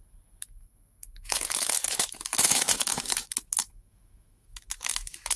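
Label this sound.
plastic bag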